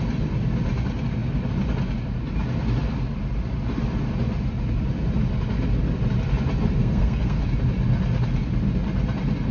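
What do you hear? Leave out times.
Freight cars of a long manifest train rolling past a grade crossing: a steady, unbroken rumble of steel wheels on rail.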